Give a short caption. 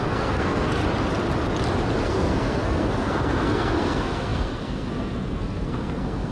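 Surf breaking and washing up a sand beach in a steady rush, with wind buffeting the microphone.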